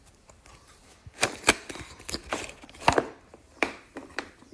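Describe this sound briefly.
Hand-operated pull-type mini garlic chopper, its plastic bowl, lid and blades clacking and rattling.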